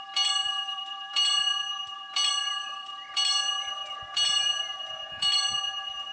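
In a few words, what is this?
crossing bell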